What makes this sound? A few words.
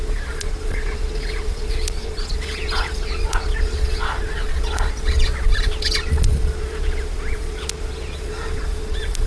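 goose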